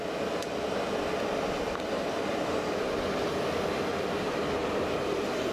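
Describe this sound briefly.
High-pressure gas wok burners under deep-frying woks of oil, a loud steady jet-engine-like roar of flame.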